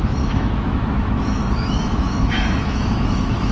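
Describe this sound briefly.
Small birds chirping and calling now and then over a steady low rumble of city traffic.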